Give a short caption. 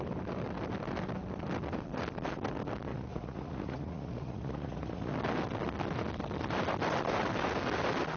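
A car driving at speed: a steady engine drone under constant road and tyre noise, with wind rushing over the microphone.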